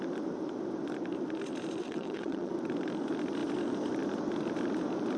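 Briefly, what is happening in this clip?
Steady wind rushing over a gliding FPV plane's onboard microphone, its motor off, with faint radio crackle from the video link now and then.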